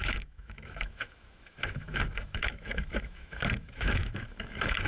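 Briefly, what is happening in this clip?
A Traxxas RC car driving through snow, heard from a camera mounted on it: motor and drivetrain whine in stop-start bursts of throttle, with the tires churning snow and the chassis knocking and rattling over bumps.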